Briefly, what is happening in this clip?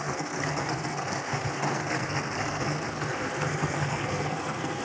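Cashew-processing machinery running steadily: a loud, even machine noise with a low hum underneath.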